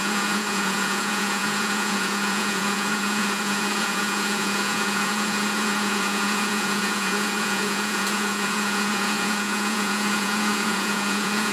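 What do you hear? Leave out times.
Countertop blender running steadily on low speed, blending a liquid banana cake batter.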